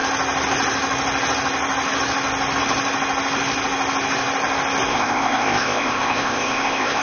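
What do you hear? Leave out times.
Electric hand mixer (Hamilton Beach) running at a steady speed, its whisk beaters whipping egg whites in a glass bowl as sugar is added gradually.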